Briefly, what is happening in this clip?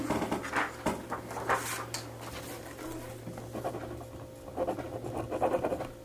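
Pen scratching on paper in short, irregular strokes with pauses, as a name is written down. A faint steady electrical hum runs underneath.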